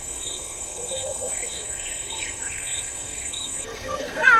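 Steady, faint high-pitched drone of insects, with a chirp repeating about twice a second. Near the end the drone stops abruptly and a bird calls several times in short rising-and-falling notes.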